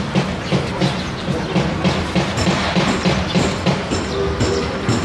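A regular run of sharp clacks, about three a second, that builds up and then fades away, with a brief steady horn-like tone near the end.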